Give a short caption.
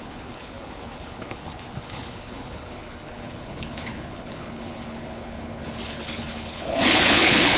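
Aquarama rollover car wash: a quieter stretch of machinery hum as the gantry travels.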